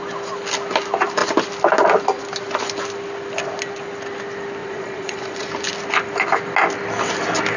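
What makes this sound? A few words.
metal parts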